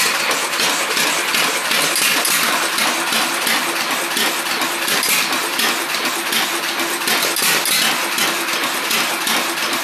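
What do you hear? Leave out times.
John Deere 1.5 hp single-cylinder hit-and-miss engine running.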